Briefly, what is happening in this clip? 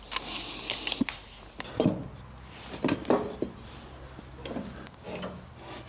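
Pencil scratching and rubbing on a bare oak board.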